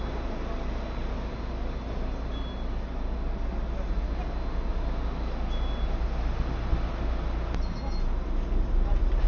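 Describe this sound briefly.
Inside a city bus.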